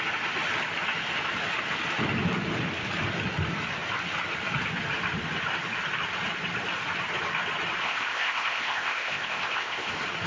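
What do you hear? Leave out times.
Hailstorm: heavy rain and hail pelting down in a steady, dense hiss.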